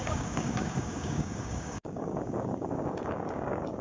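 Outdoor ambience at a football court: wind buffeting the microphone, with faint voices and a few light knocks. The background changes abruptly about two seconds in.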